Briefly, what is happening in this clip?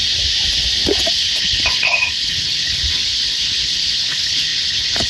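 Cicadas shrilling in a steady, high, even chorus.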